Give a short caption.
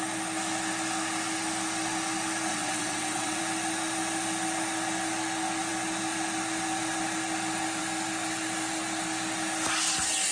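Janilink portable carpet extractor's vacuum motor running with a steady whine while its clear upholstery tool is drawn over couch fabric.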